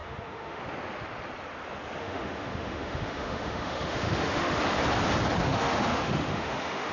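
Wind on the microphone over waves at the shoreline, a steady rush that swells louder about four and a half seconds in and then eases off.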